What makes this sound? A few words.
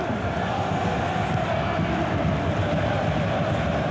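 crowd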